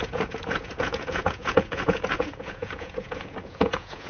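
A Phillips screw being turned in by hand with a screwdriver into a bracket on veneered particle board: a rapid, irregular run of small clicks and scrapes, with faint squeaks.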